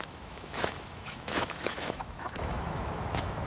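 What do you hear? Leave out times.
Small stick campfire crackling with irregular sharp snaps, along with the handling of sticks and dry leaves as the fire is fed.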